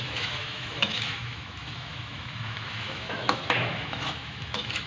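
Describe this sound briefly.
Metal spatula scraping and knocking against a steel wok as squid is stirred in it, with irregular clacks over a steady sizzle.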